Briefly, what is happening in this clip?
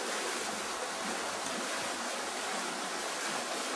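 Stream water rushing steadily, an even, unbroken noise.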